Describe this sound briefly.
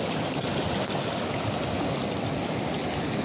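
River water rushing over rocky rapids, a steady wash.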